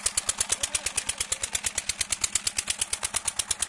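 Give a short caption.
An engine running steadily close by, a fast even beat.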